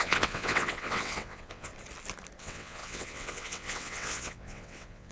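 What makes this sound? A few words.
plastic bag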